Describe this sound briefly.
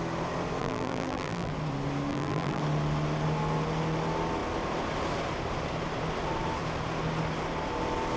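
Datsun 510's 1600 cc four-cylinder engine at racing speed, heard from inside the car: the engine note climbs through the revs and drops back at each gear change or lift, over loud wind and road noise.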